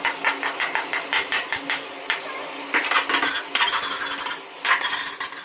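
Steel spoon scraping and tapping roasted gram flour out of a steel kadai into a stainless steel mesh sieve, a quick run of metal clicks, followed by the metal sieve rattling and rasping as it is shaken by hand over a steel plate.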